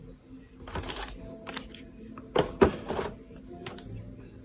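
Game cards handled and flipped through by hand: a few short, faint rustles and light clicks of card stock, the loudest about three seconds in.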